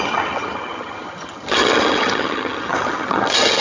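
Badminton racket strings striking a shuttlecock twice in light backhand taps, two sharp crisp hits about two seconds apart, each echoing briefly in a large sports hall.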